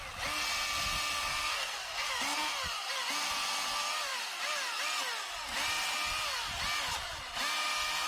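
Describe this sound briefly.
Milwaukee M18 Fuel cordless chainsaw cutting a small birch log into firewood: the electric motor whines in repeated bursts as the trigger is squeezed and released between cuts, its pitch dipping and rising as the chain bites into the wood and frees.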